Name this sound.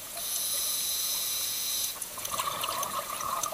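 scuba regulator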